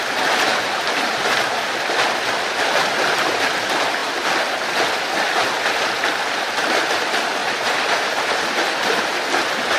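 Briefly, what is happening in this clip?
Creek running high with storm water: muddy water rushing and splashing over rocks in a steady, unbroken rush.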